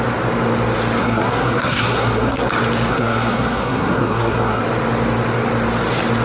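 Steady low machine hum of the kitchen's ventilation, with a few faint soft taps and rubs as hands cup and drag a ball of bread dough across a wooden bench. One sharper tap comes about two and a half seconds in.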